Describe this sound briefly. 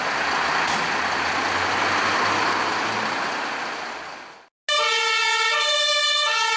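Fire trucks' diesel engines running in the station bays as a steady noise.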